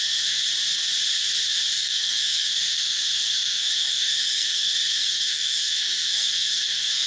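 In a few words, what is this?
insects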